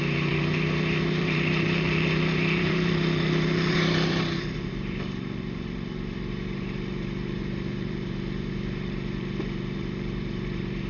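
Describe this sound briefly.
A small shallow-water boat's engine running at steady speed under way.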